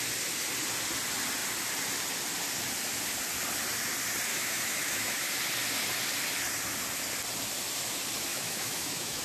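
Waterfall pouring into a rock pool: a steady rushing splash of water. The falls are running high after heavy rain.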